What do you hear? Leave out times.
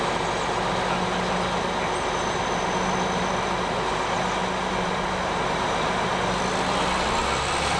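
Liebherr R954 crawler excavator's diesel engine running steadily under load as the machine tracks slowly forward onto a low-loader trailer.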